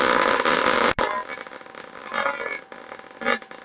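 MIG (gas metal arc) welding arc running on a steel plate. It is loudest in the first second after the arc is struck, breaks off for an instant, then carries on quieter and uneven with a few louder swells.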